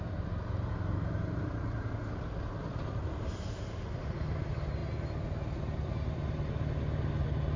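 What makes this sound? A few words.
truck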